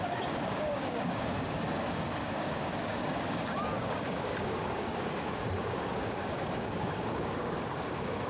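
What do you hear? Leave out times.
Shallow creek rushing over rocks in a riffle, a steady even rush of water.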